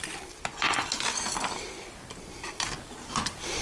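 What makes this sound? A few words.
hammer and anvil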